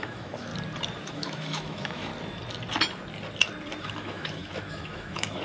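Scattered small clicks and snaps as sprigs of fresh green vegetable are pinched and torn apart by hand, with a few sharper clicks about three seconds in.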